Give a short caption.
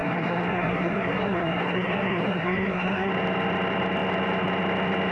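Triumph Street Triple motorcycle's inline three-cylinder engine running at a steady road pace.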